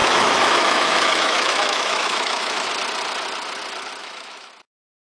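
MTZ (Belarus) tractor diesel engines running close by. The sound fades gradually and cuts off to silence near the end.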